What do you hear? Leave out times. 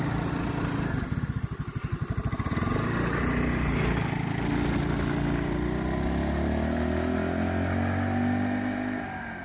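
Small petrol scooter pulling away and riding off.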